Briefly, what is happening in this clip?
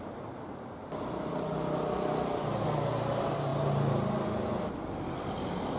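Street traffic noise with passing cars.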